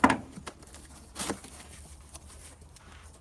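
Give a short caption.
Cardboard shipping box being torn open by hand: a string of short rips and knocks of cardboard flaps.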